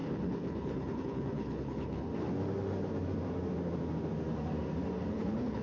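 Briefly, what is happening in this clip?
Race car engine heard from inside the stripped cabin, revving up and down as the car accelerates and changes gear.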